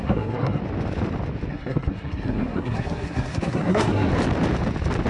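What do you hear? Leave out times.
Strong gusting wind buffeting the microphone.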